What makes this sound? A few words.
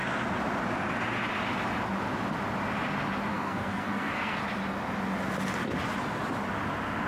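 car engine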